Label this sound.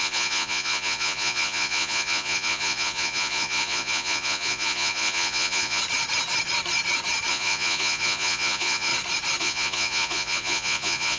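fret leveling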